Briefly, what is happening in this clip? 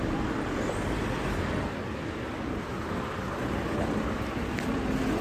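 Street traffic noise: a steady hum of cars on a city road.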